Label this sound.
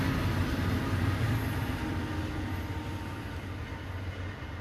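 freight train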